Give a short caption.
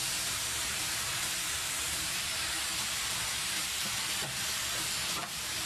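Red-marinated meat and chopped cabbage frying on a hot flat-top griddle: a loud, steady sizzle, with a metal spatula scraping and turning the food a few times.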